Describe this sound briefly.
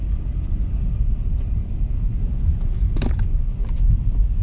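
Steady low rumble of a vehicle's engine and tyres, heard from inside the vehicle while it drives along a road.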